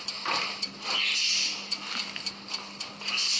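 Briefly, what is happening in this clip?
Thick carrot-and-semolina batter being poured from a plastic bowl into a round cake tin: scattered light clicks with three brief soft swishes, over a faint steady hum.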